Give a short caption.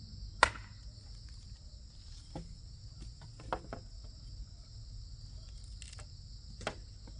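Bamboo pole being struck.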